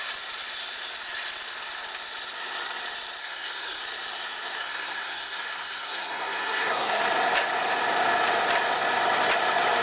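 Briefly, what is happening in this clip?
Inland DFS-100 frag band saw running and cutting through coral rock.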